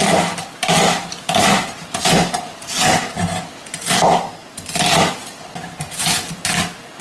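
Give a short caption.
A chef's knife chops a green onion on a wooden cutting board.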